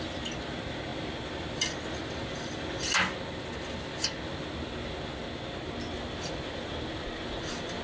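Sharp metallic clinks of a steel rod knocking against a steel barrel oven as a raw chicken is hung inside it: about seven scattered clinks, the loudest and ringing about two and a half seconds in, over steady background noise.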